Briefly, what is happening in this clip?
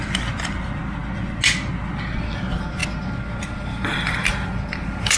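Scattered light clicks and taps of handling noise.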